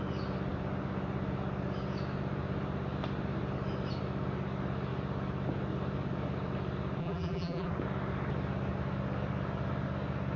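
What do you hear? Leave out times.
Steady low mechanical hum, even and unchanging.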